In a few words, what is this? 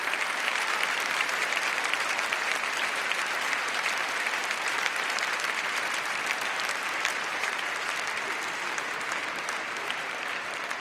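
crowd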